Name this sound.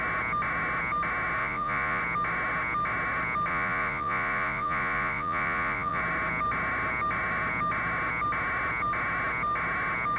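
buzz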